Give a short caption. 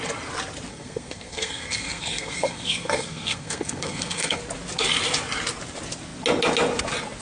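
Metal spoon stirring chili in a stainless steel saucepan, with scattered scrapes and clinks against the pan.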